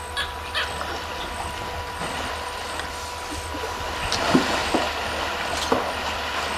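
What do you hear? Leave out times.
African elephants wading and bathing in a shallow river.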